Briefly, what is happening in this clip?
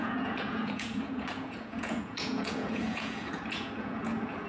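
Close-up eating sounds: irregular wet clicks and smacks of mouths chewing fried omelette and instant noodles.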